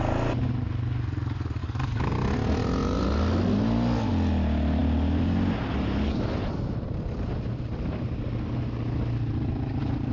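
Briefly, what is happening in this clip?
Yamaha Raptor 700R ATV's single-cylinder engine with an aftermarket exhaust, running and revving up and down on a dirt trail.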